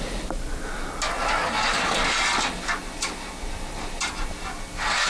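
Handling noise: scattered light clicks and taps and some rustling as a plastic case dust filter is lifted away and a power supply unit with its bundled cables is moved about. There is a louder patch of rustling near the end.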